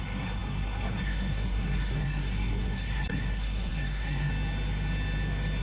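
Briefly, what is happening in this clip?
Steady low drone inside the cabin of a Boeing 737 MAX airliner, with faint steady tones above it.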